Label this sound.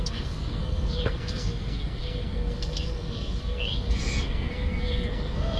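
birds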